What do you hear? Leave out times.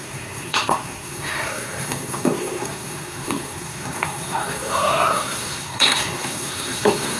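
A wooden spatula knocking and scraping against an aluminium pot while chicken pieces are lifted out of boiling stock, with the broth bubbling underneath. A few sharp knocks stand out.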